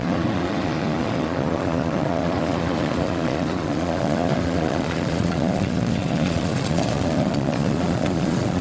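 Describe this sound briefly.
Tracked over-snow carrier's engine running steadily while it tows an artillery gun on skis, with wind buffeting the microphone.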